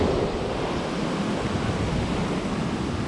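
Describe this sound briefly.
Wind buffeting the microphone over waves washing and lapping, a loud, steady rumbling hiss.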